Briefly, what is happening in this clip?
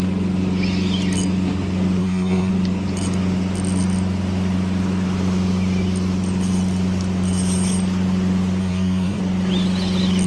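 Steady low engine drone from a motorboat running in the inlet, with a few faint short chirps and clicks over it.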